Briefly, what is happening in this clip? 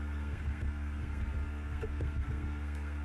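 Steady low electrical hum with a light hiss, the recording's background noise.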